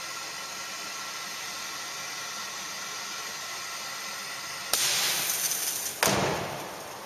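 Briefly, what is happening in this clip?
Handheld gas torch hissing steadily as it heats the detection tube of a water-based engine-bay fire-suppression system.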